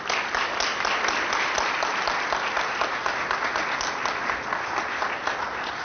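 Audience applauding. The clapping starts abruptly and fades out near the end.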